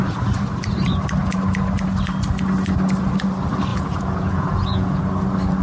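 Rooster pecking at the ground and pulling at grass: a quick run of sharp clicks, about four a second, in the first half, over a steady low hum.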